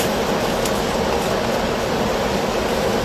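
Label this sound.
room hum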